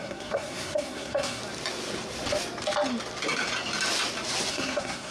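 Metal spatulas clinking and scraping on a hot iron griddle while gopchang is stir-fried, with repeated uneven clinks over a steady sizzle.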